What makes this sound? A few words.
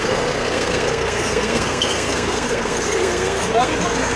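tractor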